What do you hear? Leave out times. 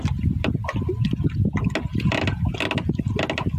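Water slapping and splashing against the hull of a small boat rocking on choppy water, over a steady low rumble.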